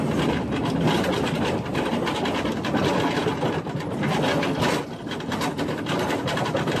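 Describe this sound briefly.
Mine train cars rattling and rumbling along the rails inside a rock tunnel, a dense, unbroken clatter of wheels on track on a bumpy ride.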